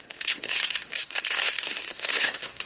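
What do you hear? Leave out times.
Foil trading-card pack wrappers crinkling and tearing open in the hands, in irregular bursts over and over.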